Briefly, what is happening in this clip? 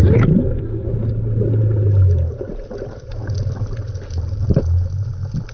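Underwater sound picked up by a diver's camera while spearfishing on a reef: muffled water movement and bubbling, with recurring low hums and scattered clicks.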